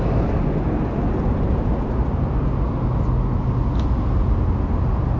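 Steady road-traffic rumble heard from a bicycle riding along a roadside sidewalk. A sharp click and a moment's dropout come near the end.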